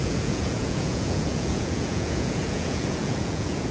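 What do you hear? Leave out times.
Steady noise of wind and ocean surf, with wind rumbling on the microphone.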